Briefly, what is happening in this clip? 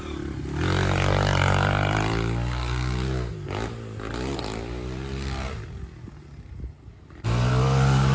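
Honda XR100 dirt bike's four-stroke single-cylinder engine revving up and down under throttle as it is ridden over dirt jumps, its pitch rising and falling again and again. The sound breaks off and jumps in level abruptly several times.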